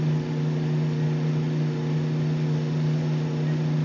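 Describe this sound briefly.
A steady low hum over faint hiss.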